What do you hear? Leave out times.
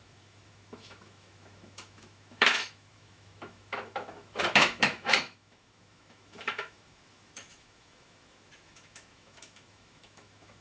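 Steel dies and tools of a vise-mounted bead roller clinking and knocking as they are handled and adjusted.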